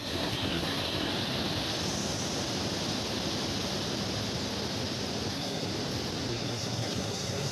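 Fast mountain river rushing over boulders: a steady, loud hiss of white water, with a brief drop-out just after the start and a brighter hiss from about one and a half seconds in.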